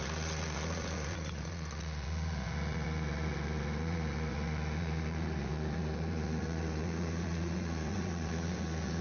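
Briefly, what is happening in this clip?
Rayco RG50 stump grinder's engine running at a steady speed.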